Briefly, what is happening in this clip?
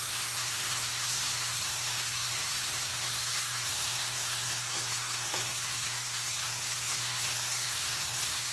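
Diced chicken sizzling steadily in a hot nonstick frying pan, its water cooked off so the pieces are browning, with the odd light scrape of a spatula being stirred through.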